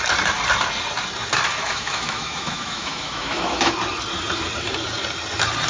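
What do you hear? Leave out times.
Small battery-powered motor and gears of a 3D-printed Duplo toy train whirring, with frequent clicks as it runs along the plastic track.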